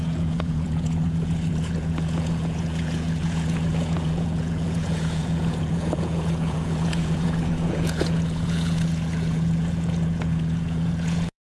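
Steady low engine hum with wind noise on the microphone; the sound cuts off abruptly near the end.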